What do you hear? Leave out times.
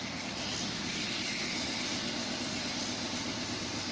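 Union Pacific diesel locomotives leading an empty coal train, their engines running with a steady low rumble that grows louder as they approach.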